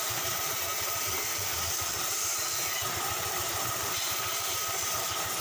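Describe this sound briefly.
Band saw running and cutting through a thick block of wood: a steady machine drone with a constant thin whine over it.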